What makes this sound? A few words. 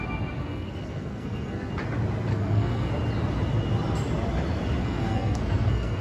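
subway train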